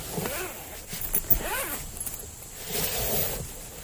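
Zipper of a Thomann soft trumpet case being pulled open around the case in a few drawn-out strokes.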